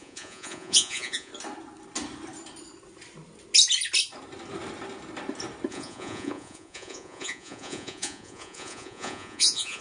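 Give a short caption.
Rosy-faced lovebirds giving short, shrill chirps in scattered bursts, a dozen or so.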